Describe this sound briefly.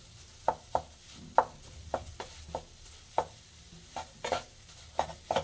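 Flat spatula knocking and scraping against a non-stick kadai in irregular taps as gram flour (besan) roasting in ghee is stirred continuously over a low flame.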